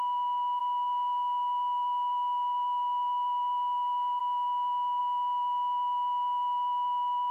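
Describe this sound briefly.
Videotape line-up tone: a steady 1 kHz reference beep recorded with colour bars for level calibration.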